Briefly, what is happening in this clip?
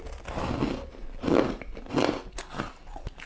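Close-miked biting and chewing of soft, powdery coloured ice: a string of irregular crunching bites.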